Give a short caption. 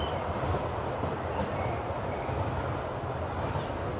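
Miniature 10¼-inch-gauge steam train running away along the track, the rumble of its wheels on the rails slowly fading.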